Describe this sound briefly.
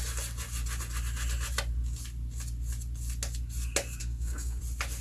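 Shaving brush swirling wet lather on a bald scalp: soft, irregular rubbing strokes of bristles through the lather over a steady low hum.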